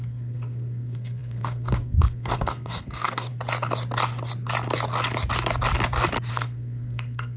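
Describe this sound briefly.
A small plastic powder packet from a candy-making kit crinkling and being torn open, its powder shaken into a plastic tray, with light taps and clicks of the plastic tray.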